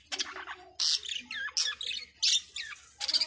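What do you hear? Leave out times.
Budgerigar chattering.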